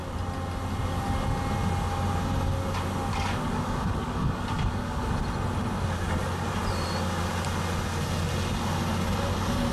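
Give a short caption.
Caterpillar 325 excavator on Wilco amphibious pontoon tracks, its diesel engine running steadily as it digs and swings through flood water.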